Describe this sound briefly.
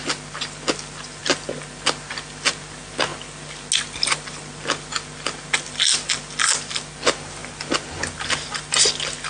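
A person chewing and biting crisp food close to the microphone, a meal of blanched cuttlefish and raw vegetables: a steady run of crunches and chewing.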